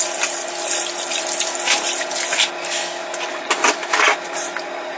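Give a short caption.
Kitchen tap running steadily into a sink while hands wash under the stream.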